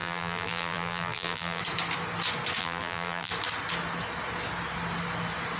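Crisp crackling and rustling of a banana leaf and aluminium foil as the leaf is folded over and pressed down by hand. A run of sharp crackles falls from about a half to three and a half seconds in, over a steady low hum.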